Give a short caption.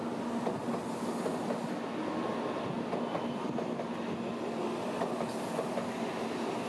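A Tokaido Shinkansen train running on the station tracks: a steady rumble of wheels on rail with clattering and scattered clicks over joints and points, under a faint steady low hum.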